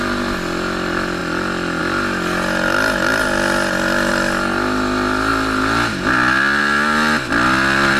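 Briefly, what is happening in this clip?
Sport quad ATV engine running hard, revving up and easing off over and over as the throttle is worked, with several long climbing revs.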